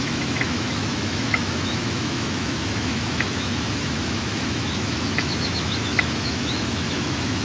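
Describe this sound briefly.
Steady outdoor rushing noise, like wind on the microphone, with small birds chirping high in the background several times and a few short sharp clicks scattered through.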